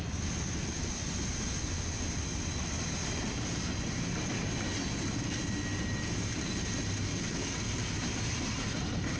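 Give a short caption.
Double-stack intermodal container train's well cars rolling past at close range: a steady, loud low rumble of steel wheels on rail, with occasional clicks of wheels passing over rail joints.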